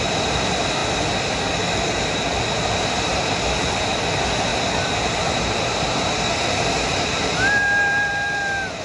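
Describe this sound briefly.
F-35 fighter's jet engine idling: a steady hiss with a high, steady whine.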